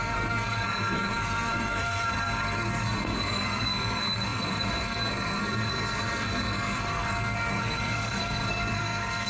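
A desktop single-screw plastic extruder running steadily, its motor and gearbox driving the screw with cooling fans going alongside. The sound is an even hum with several high, steady whines over it.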